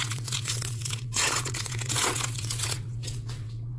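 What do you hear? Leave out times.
Foil wrapper of an Upper Deck hockey card pack crinkling as it is handled and torn open.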